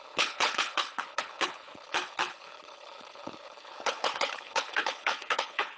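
Paintball marker firing rapid shots in two volleys of sharp pops, about four to five a second: one volley of roughly nine shots, a pause, then a longer volley of about a dozen.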